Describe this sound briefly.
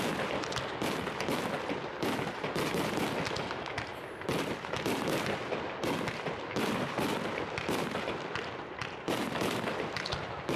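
Aerial fireworks display.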